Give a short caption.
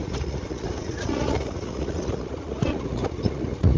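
Passenger train pulling out of a station, heard from its open doorway: a steady rumble with occasional sharp clicks.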